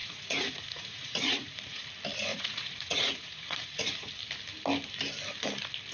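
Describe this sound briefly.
Small anchovies, chilies and spices frying in oil in a wok with a steady sizzle.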